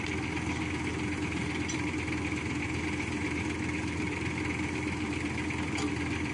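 Crane's engine idling steadily, with a few faint clicks over it.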